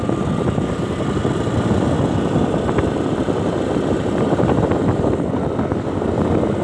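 Motorcycle running at steady road speed, heard from the rider's seat, with wind rushing over the microphone.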